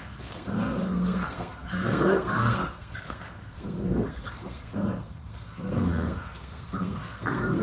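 American bully puppies growling in play as they wrestle in the litter: a string of short puppy growls, one every second or so.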